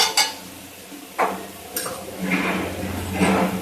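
Oil being spread by hand over a nonstick tawa, with a few light clicks and knocks as a small metal oil pot is handled and set down on the counter. A steady low hum runs underneath.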